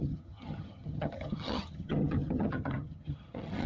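Thumps, knocks and scraping as a plastic water cooler is handled and shifted about in a pickup truck bed, with the loudest thump about two seconds in.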